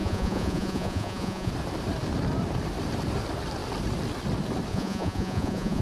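Wind buffeting the microphone of a camera carried by a moving skier, with the hiss of skis sliding over packed snow.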